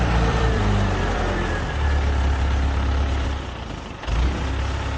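Mobile crane's engine running under load while hoisting a heavy load. Its low note shifts a few times, with a brief dip and then a short surge about four seconds in.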